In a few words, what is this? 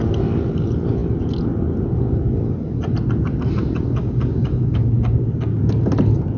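fishing line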